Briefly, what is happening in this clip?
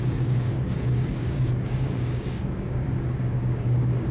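Paint spray gun hissing in short spurts as its trigger is pulled and let go.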